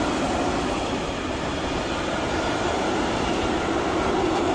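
Freight train of tank wagons rolling past, a steady noise of wheels running on the rails, growing slightly louder near the end.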